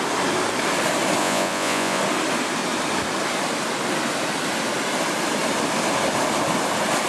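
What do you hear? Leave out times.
Sea surf washing in over shoreline boulders: a steady rush of breaking waves that swells and eases.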